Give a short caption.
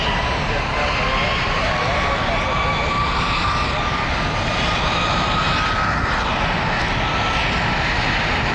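Airbus A330-343's Rolls-Royce Trent 700 turbofans spooling up for takeoff.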